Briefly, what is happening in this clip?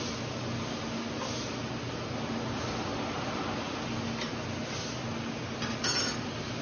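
Steady low machine hum in the background, with soft scrapes and small clicks of hands working wiring inside an open sheet-metal laser source chassis.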